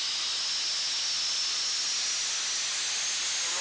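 Steady rushing hiss of airflow and engine noise inside a small aircraft's cockpit, with a faint high whine that slowly rises in pitch as the plane dives to regain airspeed.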